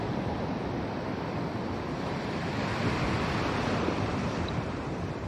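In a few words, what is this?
surf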